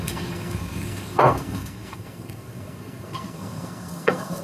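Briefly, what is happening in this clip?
Cutlery clinking against china plates at a meal table.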